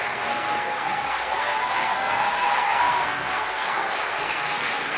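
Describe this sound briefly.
Sustained applause from a large concert-hall audience, many hands clapping at once.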